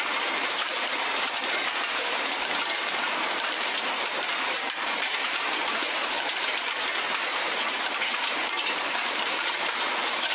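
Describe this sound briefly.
Steel-ball skew rolling mill running steadily: a continuous, even mechanical din full of fine metallic clicking.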